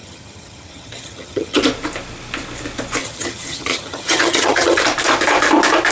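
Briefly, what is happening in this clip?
Plastic spray bottle of conditioner and water shaken by hand, the thinned mix sloshing inside.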